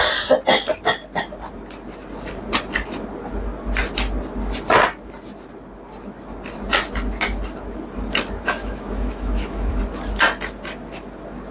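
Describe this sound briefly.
Deck of tarot cards being shuffled by hand: irregular flicks and slaps of cards against each other.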